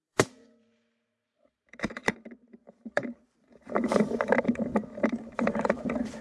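A single suppressed rifle shot from an Accuracy International AE MkIII in .260 Remington with a titanium suppressor, a sharp crack with a short ringing tail about half a second in. A few sharp metallic clicks follow, as the bolt is worked, and from about three and a half seconds in there is steady clattering and rustling handling noise as the rifle is moved.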